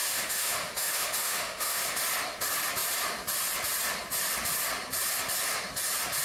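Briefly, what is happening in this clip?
Steam locomotive hissing.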